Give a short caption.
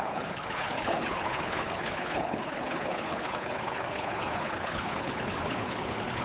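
Heavy diesel trucks driving slowly past.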